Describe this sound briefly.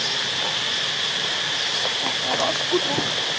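Steady, high-pitched drone of insects, holding two even tones throughout.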